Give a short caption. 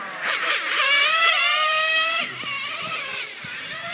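Novarossi nitro (glow) engine of a radio-controlled on-road racing car running at high revs on the track.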